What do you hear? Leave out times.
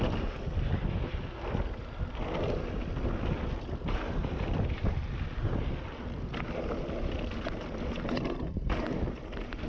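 A 2019 Trek Roscoe 8 mountain bike on 27.5-plus tyres rolling fast down a dirt flow trail: loud rushing wind on the chest-mounted action camera's microphone over a low tyre rumble, with irregular knocks and rattles from the bike over bumps.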